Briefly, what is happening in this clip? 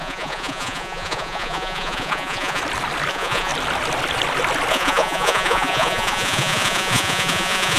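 Shallow stream water rushing and splashing over rock ledges, a steady noisy rush.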